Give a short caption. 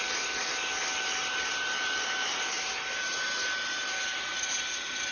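Cordless electric air duster on its high setting: its high-speed motor whines steadily under a strong rush of air as it blows dust out of a keyboard.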